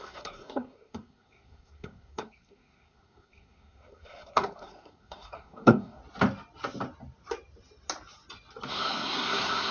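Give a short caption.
Scattered clicks and knocks of hands handling audio equipment on a desk.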